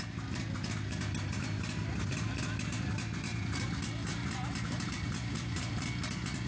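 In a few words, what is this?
fire pump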